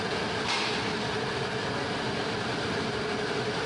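Steady roar of large gas burners heating big aluminium cooking pots, with a faint steady hum and one short metallic clatter a little under a second in.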